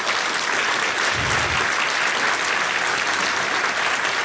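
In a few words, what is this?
audience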